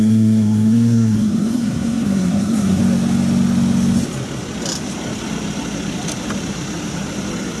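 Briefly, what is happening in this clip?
Lamborghini Reventón's 6.5-litre V12 idling steadily, wavering a little in pitch.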